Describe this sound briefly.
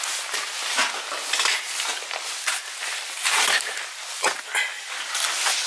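Footsteps of a person walking: an irregular series of sharp scuffing and crunching steps.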